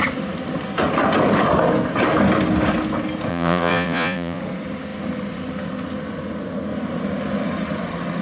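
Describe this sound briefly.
Komatsu PC200-6 excavator's diesel engine running steadily.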